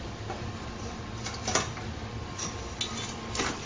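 Steel tube frame of a Rock N Roller R16 folding multi-cart clicking and clanking as it is unfolded: a few separate light metal knocks, the first about one and a half seconds in and two more near the end.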